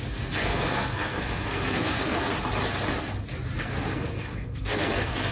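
Soft rustling of clothes and a bag being handled during packing, swelling a few times.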